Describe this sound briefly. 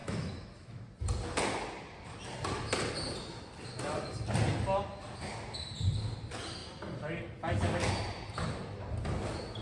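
Squash ball being struck back and forth in a rally: sharp, irregular racket hits and wall impacts, echoing in the walled court.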